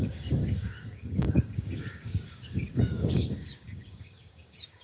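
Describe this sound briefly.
Wild birds chirping.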